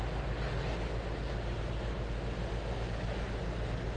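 Steady low rumble under an even wash of wind noise.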